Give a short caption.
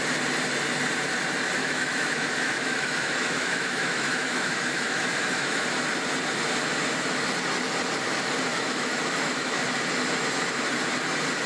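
Steady jet noise inside the rear cockpit of a Eurofighter Typhoon in flight: its twin Eurojet EJ200 turbofans and the rush of air, an even hiss.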